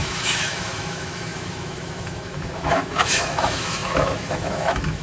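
Metal spoon stirring and scraping a mixture in a stainless steel pot: a few scraping strokes, with light clicks of the spoon against the pot near the end.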